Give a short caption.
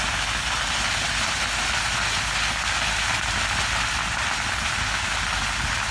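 Sugarcane field burning: a dense, steady crackle of burning cane leaves that sounds like heavy rain.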